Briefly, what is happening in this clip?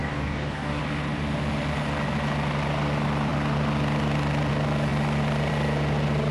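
Medical helicopter's turbine engines and rotor running steadily on the ground.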